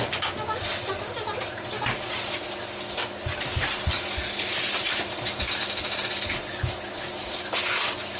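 Scattered light knocks and clatter of kitchen food prep, as dishes, a tray and food are handled and set down on a table, over a faint steady hum.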